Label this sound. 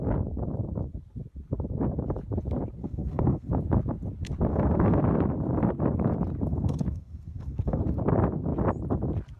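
brush rustling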